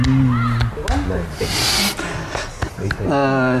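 A man's low, steady hum, sinking slightly in pitch, that stops about a second in. Then come a few sharp taps, a short hiss near the middle and a brief voiced sound near the end.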